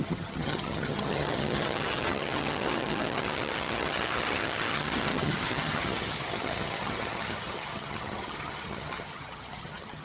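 Small waves breaking on a sandy beach and washing up the shore. The surf hiss swells about one and a half seconds in, peaks, then slowly fades as the water draws back.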